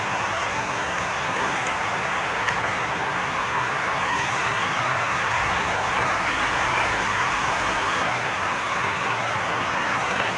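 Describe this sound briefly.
Steady outdoor background noise, an even rush with no distinct events and a faint low hum underneath.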